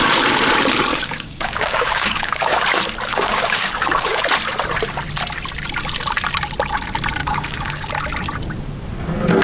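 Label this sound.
water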